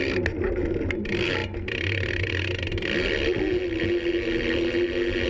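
Wheels rolling over smooth skatepark concrete, a steady rolling noise with a sharp click about half a second in.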